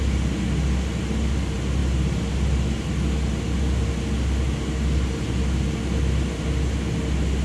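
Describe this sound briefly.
Low, evenly pulsing rumble of military rotorcraft running on a helipad: MV-22 Osprey tiltrotors and a VH-3 helicopter, heard through window glass.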